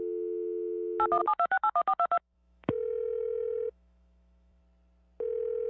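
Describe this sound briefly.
Telephone line sounds.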